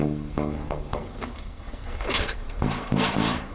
Sound effects > Objects / House appliances
Junkyard Foley and FX Percs (Metal, Clanks, Scrapes, Bangs, Scrap, and Machines) 110
Smash, scrape, garbage, waste, Machine, Perc, Bang, Clank, Atmosphere, Ambience, rattle